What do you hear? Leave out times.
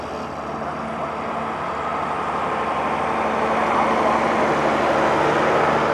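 Large Schlüter tractor's diesel engine working under load as it pulls tillage gear across a field.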